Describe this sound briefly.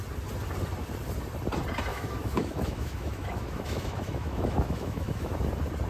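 Wind buffeting the microphone over the steady low rumble of a moving passenger train, with irregular clicks and knocks of the wheels running over the track.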